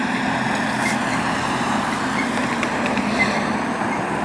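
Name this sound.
traffic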